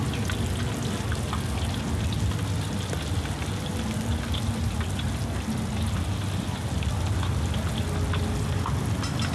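Battered onion rings deep-frying in a steel bowl of hot oil: a steady crackling sizzle, with many small pops throughout.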